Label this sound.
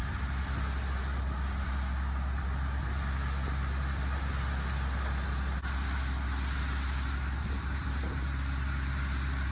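threshing machine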